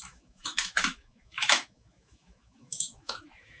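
A few faint, irregularly spaced computer keyboard keystrokes.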